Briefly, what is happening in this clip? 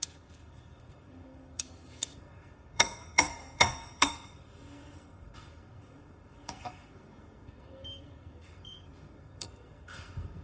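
Utensils clinking against a glass bowl of pancake batter: a few scattered clicks.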